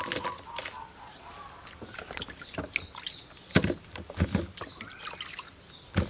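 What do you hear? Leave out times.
Hands swishing and rubbing vegetables in a basin of water: sloshing, trickling and dripping with irregular splashes.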